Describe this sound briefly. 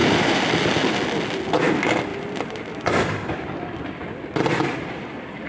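Aerial fireworks display.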